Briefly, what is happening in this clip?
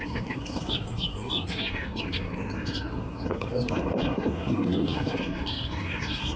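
Small birds chirping and singing in rapid trills of short high notes.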